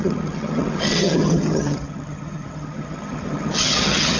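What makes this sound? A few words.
vehicle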